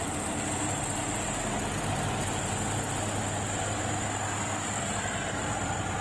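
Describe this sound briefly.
FMWorld WD102PRO tracked rice combine harvester running steadily as it crawls through soft, muddy paddy ground. Its engine gives an even drone, with a high hiss that swells and fades above it.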